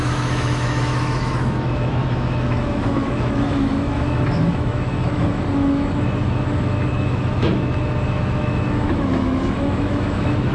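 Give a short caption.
Liebherr R976 crawler excavator working: its diesel engine and hydraulic pumps run steadily, the pitch dipping briefly a few times as the boom and bucket move under load. A few clanks and knocks from the bucket and the steel are heard now and then.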